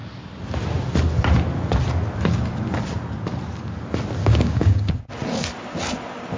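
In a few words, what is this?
footsteps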